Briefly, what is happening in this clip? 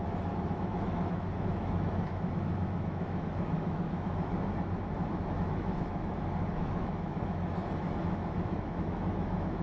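Hino PA-KR234J1 city bus's diesel engine running steadily as the bus drives, heard from inside the cabin.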